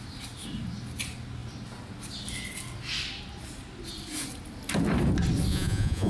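Knife faintly scraping and slicing through goat meat, with a few light clicks. About four and a half seconds in, a loud low rushing noise lasts about a second, and a shorter one comes just before the end.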